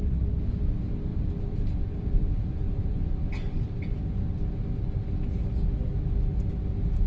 Hongqiao Airport, Shanghai - Inside the plane
Inside the plane, Aircraft interior voice broadcast message, Binaural recording, Zoom H6+ Soundman OKM II